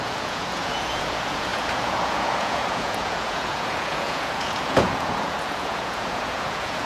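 Steady outdoor background hiss, with one sharp click about four and a half seconds in.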